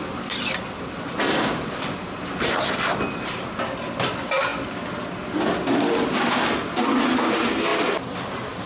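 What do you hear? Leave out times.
Metal spoon scraping and clattering against a large nonstick frying pan in irregular bursts as vegetables and sauced meat are stirred and tossed.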